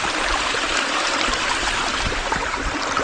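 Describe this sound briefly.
Shallow stream running over stones close by: a steady rush of water, with a few brief knocks.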